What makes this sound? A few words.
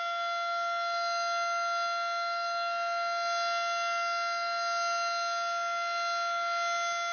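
siren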